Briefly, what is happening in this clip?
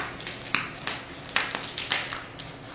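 Sharp, irregular taps and scratches, about a dozen, of a kitten's paws and claws striking a woven plastic mat as it pounces.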